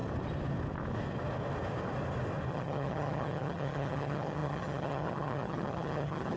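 Passenger train running along the track, heard from an open carriage door: a steady, loud rumble and rattle of the wheels and carriage.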